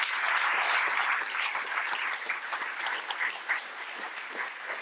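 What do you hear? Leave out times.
Audience applauding at the close of a lecture.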